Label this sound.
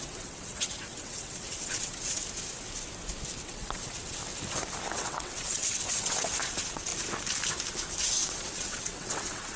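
dog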